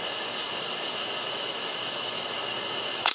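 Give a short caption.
A steady, thin, high-pitched trill over a faint hiss, with a few short chirps early on.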